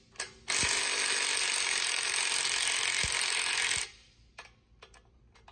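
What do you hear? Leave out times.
Impact wrench hammering as it loosens and backs out 3/8-inch grade 8 bolts tapped into a steel slide tube.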